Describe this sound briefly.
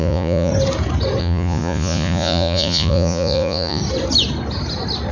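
Pigeons cooing in low, wavering phrases, with small birds chirping in many quick high notes throughout.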